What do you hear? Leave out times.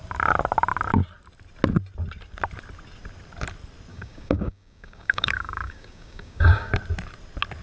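Underwater handling of a speared parrotfish: scattered sharp clicks and knocks from gloved hands and spear gear, with longer rushing bursts of noise.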